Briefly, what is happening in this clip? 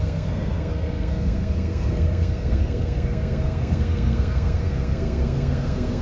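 Bogdan T70117 trolleybus under way, heard from inside the passenger cabin: a low rumble of the body and tyres with two steady electrical hums on top.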